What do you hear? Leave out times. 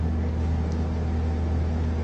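A steady low mechanical hum that does not change, like a running motor.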